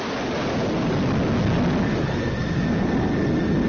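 Twin jet engines of an F-14 Tomcat running loud: a steady rushing noise with a deep rumble, and a thin high whine joining about halfway through.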